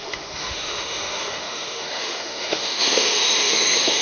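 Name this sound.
RC truck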